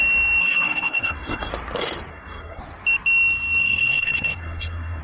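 Handheld metal-detecting pinpointer probed into a dug hole, sounding two long, steady high-pitched tones of about a second and a half each, with scraping of soil in between: the pinpointer is signalling a metal target close to its tip.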